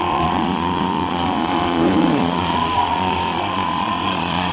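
Drag car doing a burnout: its engine held at high revs while the rear tyres spin on the pavement, with a brief rise and fall in engine pitch about halfway through. A second race car's engine runs underneath.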